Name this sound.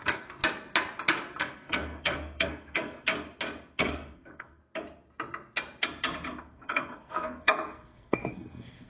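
hammer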